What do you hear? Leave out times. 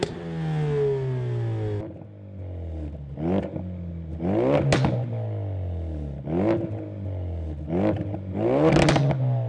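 Ford Focus RS Mk3's 2.3 EcoBoost turbocharged four-cylinder revved again and again at standstill through a Scorpion cat-back exhaust, each rev rising and falling quickly, with crackles in between.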